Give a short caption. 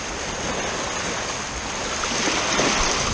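Small waves washing and splashing against the rocks of a stone jetty, with wind noise on the microphone.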